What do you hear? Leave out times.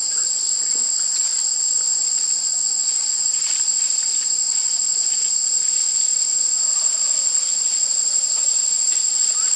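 A steady, high-pitched insect chorus that runs without a break. A few faint clicks and rustles are scattered through it.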